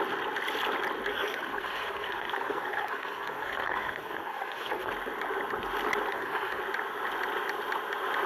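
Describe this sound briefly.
Surf and white water rushing and splashing around a sit-on-top fishing kayak as it is paddled out through breaking waves.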